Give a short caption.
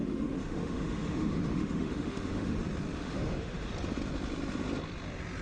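2019 Beta 300 RR Race Edition's two-stroke single-cylinder engine running as the dirt bike is ridden along the trail, the throttle rising and falling unevenly.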